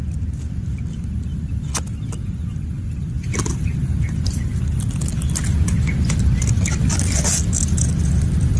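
Steady low wind rumble on the microphone, with scattered clicks and rustles of leaves close by, getting louder about five and a half seconds in.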